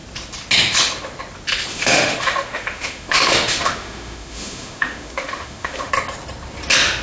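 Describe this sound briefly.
Glass being pressure-flaked with a hand-held pressure flaker.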